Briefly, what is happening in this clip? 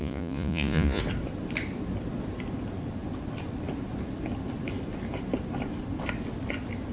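Close-miked chewing of a burger and fries.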